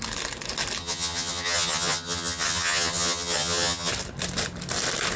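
Clear plastic bag of small charms crinkling irregularly as hands handle and open it.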